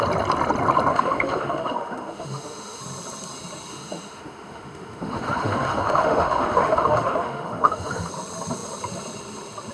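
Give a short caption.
A scuba diver's breathing through a regulator underwater.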